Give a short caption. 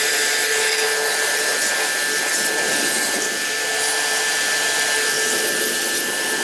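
A small motor-driven machine running steadily.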